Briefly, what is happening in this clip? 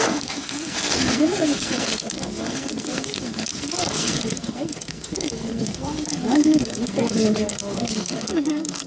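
Indistinct voices of people talking, with crinkling and rustling of handling close to the microphone.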